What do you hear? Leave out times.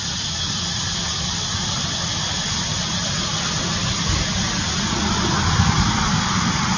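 Steady outdoor background noise with a low rumble underneath.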